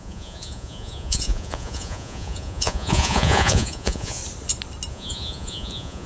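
Scattered light clicks and clinks of handling, with a louder rustle and bump about three and a half seconds in, as a hand moves among steel bowls and the phone is shifted.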